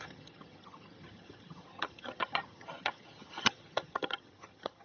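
Small wood fire crackling, with irregular faint clicks and pops, one louder pop about three and a half seconds in.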